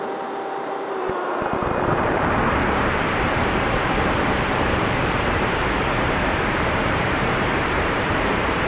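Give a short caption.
Steady, loud rush of air and electric ducted-fan noise picked up by a camera riding on a Freewing F-86 Sabre RC jet in flight.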